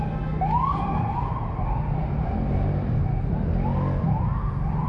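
Police siren whooping in short rising sweeps, one run about a second in and another about four seconds in, over a steady engine hum.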